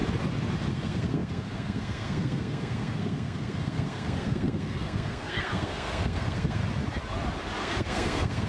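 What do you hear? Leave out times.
Small waves washing onto a pebble beach, with steady wind buffeting the microphone.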